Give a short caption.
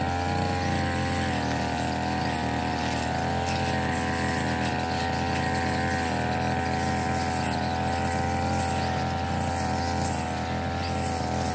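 Backpack petrol brush cutter engine running at high revs as its blade cuts through tall grass. Its pitch dips and recovers slightly now and then.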